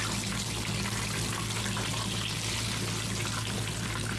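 Buttermilk-battered chicken deep-frying in hot oil in a cast-iron skillet: a steady sizzle full of small crackles, with one sharp click just after the start.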